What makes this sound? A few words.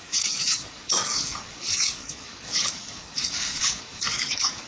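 spoon in bowl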